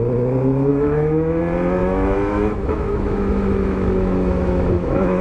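2008 Suzuki GSX-R600 (K8) inline-four sportbike engine accelerating hard under the rider: its pitch climbs for about three seconds, breaks off briefly, then holds steady.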